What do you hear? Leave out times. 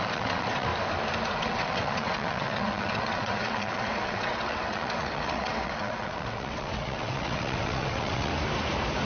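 HO scale model train coaches rolling along the track, the wheels giving off a steady running sound with light, rapid clicking over the rail joints.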